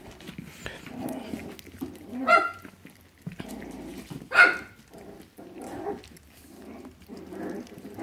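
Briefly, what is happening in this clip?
Young puppies at play, growling low and rough as they wrestle and mouth.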